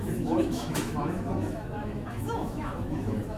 Oststadt, Hannover, Deutschland - reimanns eck
reimanns eck, lister meile 26, 30161 hannover